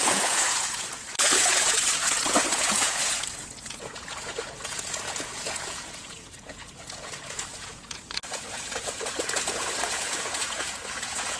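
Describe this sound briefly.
Water splashing as dogs wade and run through a shallow stream.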